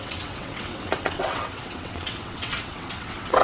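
Egg omelette with sweet potato tops frying in a pan: light sizzling with scattered crackles. A short pitched call about three seconds in.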